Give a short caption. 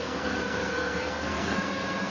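Menck M260 dragline's engine running steadily under load as it hauls, swings and dumps the bucket, with a high thin whine over it; the pitch shifts up and down a few times as the machine works.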